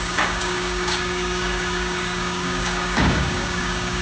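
Steady hum of workshop machinery, with a few light clicks and one louder, sharp knock a little before three and a half seconds in.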